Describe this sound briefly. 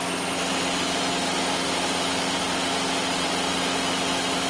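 Light aircraft's engine and propeller droning steadily, heard from inside the cabin with wind noise over the airframe.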